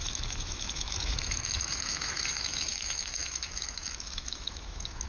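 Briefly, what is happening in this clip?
Fish pieces frying in a pan on a portable gas stove, a steady sizzle with fine crackles spitting through it. A low rumble runs underneath.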